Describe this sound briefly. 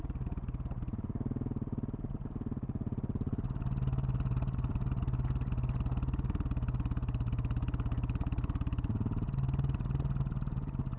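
2021 Husqvarna 701 Supermoto's single-cylinder engine running through a Wings aftermarket exhaust while riding, heard from on the bike.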